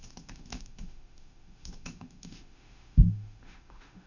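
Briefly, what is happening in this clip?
Typing on a computer keyboard: a quick run of key clicks as a search term is entered.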